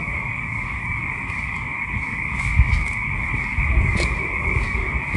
Soundscapes > Nature
Nature recording in the redwoods using Tascam dr-05 field recorder